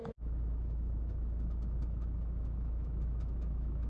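Steyr 9094 tractor's diesel engine running steadily at idle, driving the Trioliet feed mixer wagon's augers at idle speed, with faint scattered ticks. The sound comes in abruptly after a momentary break near the start.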